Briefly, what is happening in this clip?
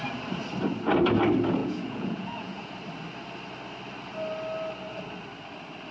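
Case 321D wheel loader's diesel engine running steadily as the machine drives on dirt and works its bucket.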